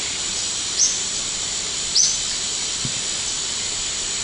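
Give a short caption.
Forest ambience: a steady high insect drone.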